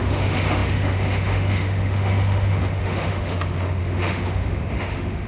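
High-reach demolition excavator running steadily, its engine a low drone, with scattered crunches and clanks from the jaw attachment working the building's top floor and a louder knock just before the end.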